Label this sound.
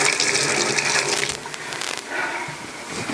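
tap water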